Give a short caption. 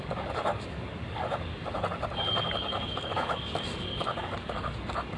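Pen scratching on notebook paper as a line of words is handwritten, in short, faint, irregular strokes.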